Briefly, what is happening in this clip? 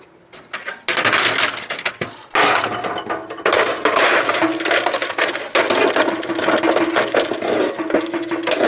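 Steel sockets and a ratchet clinking and rattling against each other and the metal tool box as they are handled. There are two short bursts.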